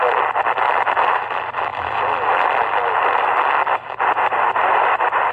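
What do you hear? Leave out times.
XHData D219 shortwave radio being tuned quickly across the 49-metre band.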